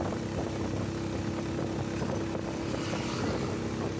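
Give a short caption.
Vehicle engine running at a steady pitch while driving along a paved road, with road and wind noise over it.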